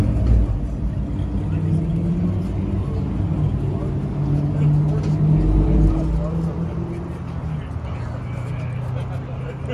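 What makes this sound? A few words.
car engine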